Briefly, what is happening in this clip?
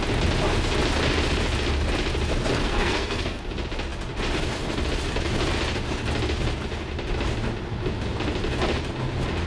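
Inside a moving double-decker bus: a steady low engine rumble, with the body and fittings creaking and rattling throughout.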